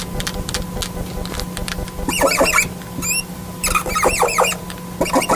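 Felt-tip marker squeaking on a glass lightboard as a line is drawn, in two short squeaky strokes in the second half, after a few faint ticks.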